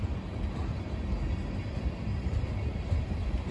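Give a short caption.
Freight train tank cars rolling past, a steady low rumble of steel wheels on the rails.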